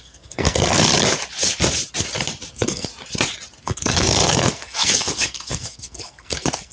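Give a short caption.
Oracle card deck being shuffled by hand: a quick patter of cards slipping and tapping against each other.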